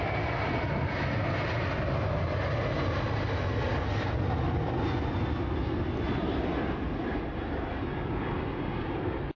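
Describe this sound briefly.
Boeing 747-400's four jet engines at take-off power.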